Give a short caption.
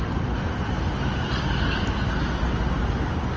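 Steady city street ambience of road traffic passing, with a constant low rumble.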